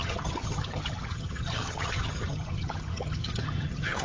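Shallow water lapping and trickling around a wader, with small clicks and rustles from handling and unhooking a small snook. About four seconds in there is a brief splashy burst as the fish is tossed back into the water.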